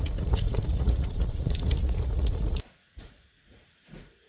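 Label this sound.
knife chopping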